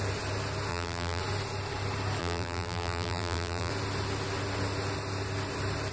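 Masala-coated cauliflower pieces deep-frying in hot oil in a metal kadai, a steady sizzle of bubbling oil, with a steady low hum underneath.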